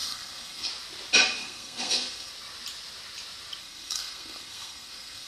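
Hot Cheetos being crunched and chewed: a few scattered sharp crunches and clicks, the loudest about one and a half seconds in, thinning out toward the end.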